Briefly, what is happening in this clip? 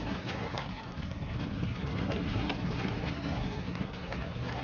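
Seawater washing and splashing among shoreline rocks, a steady rush with many small crackling splashes, mixed with wind on the microphone.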